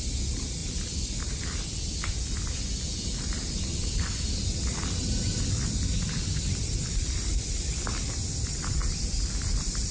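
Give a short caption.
Outdoor ambience of insects keeping up a steady high hiss over a low rumble.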